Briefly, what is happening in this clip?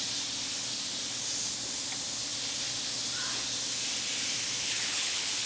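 Steady hiss with a faint low hum underneath, and a few faint clicks.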